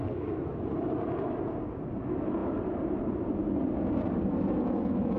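Jet engine noise from military aircraft flying in formation: a loud, steady rush with no clear pitch, heaviest in the low-to-mid range.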